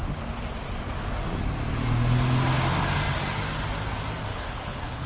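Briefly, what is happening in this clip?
Busy city street traffic: a steady low rumble of cars passing.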